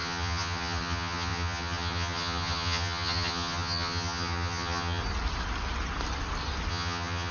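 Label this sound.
ambient noise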